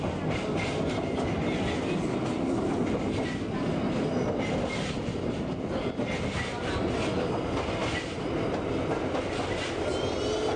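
Electric streetcar running along its track, heard from aboard: a steady rumble with the wheels clicking and clattering over the rails.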